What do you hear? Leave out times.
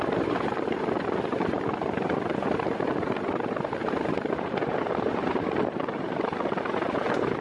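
Mondial Turbo Force 8 40 cm, 140 W floor fan running fast with a four-blade propeller fitted in place of its eight-blade one: a steady, loud rush of air from the blades, wavering slightly in level.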